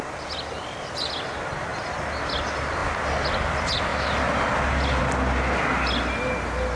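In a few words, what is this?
bird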